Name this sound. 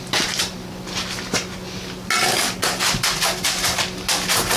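trowel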